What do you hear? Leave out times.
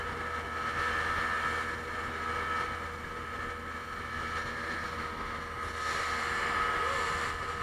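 Speedboat engine running at speed with a steady whine, over rushing water and wind.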